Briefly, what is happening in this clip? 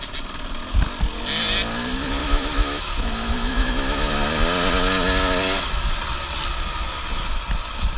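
Dirt bike engine under way, revving up and down as the rider accelerates and shifts, its pitch climbing in repeated rising sweeps.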